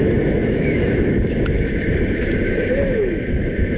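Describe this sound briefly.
Loud, steady rush of wind and motion noise on the microphone during a ride.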